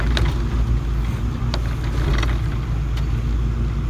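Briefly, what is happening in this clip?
SDLG hydraulic excavator's diesel engine running steadily while the bucket digs.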